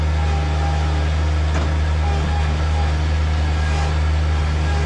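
Engine of a compact construction machine, fitted with a beak attachment for breaking up asphalt, running at a steady speed: an even, low drone with no revving.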